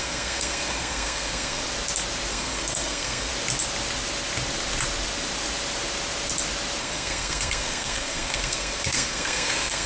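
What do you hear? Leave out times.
Sparse, faint computer keyboard keystrokes and mouse clicks during mesh editing in Blender.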